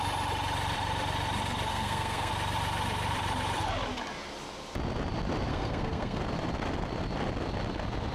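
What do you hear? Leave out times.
BMW K75 inline three-cylinder motorcycle engine idling steadily.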